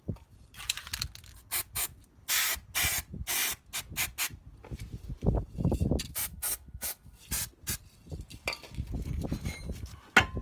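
Aerosol spray can let off in a series of short hisses onto a car driveshaft's splined end, then the rustle and rub of a gloved hand working over the splines.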